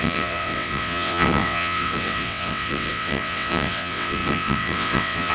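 Parked jet airliner giving off a steady whine of several high tones over a rushing hum, with irregular knocks of footsteps on metal boarding stairs.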